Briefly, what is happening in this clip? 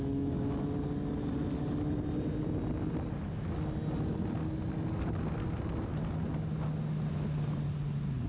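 Kawasaki Z800's inline-four engine through a Two Brothers aftermarket exhaust, running hard under way.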